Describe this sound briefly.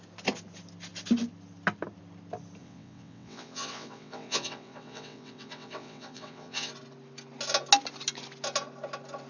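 Scattered clicks, ticks and metallic rattles of the screws being taken out of the sheet-metal back cover panel of a Ridgid R4512 table saw, over a faint steady hum.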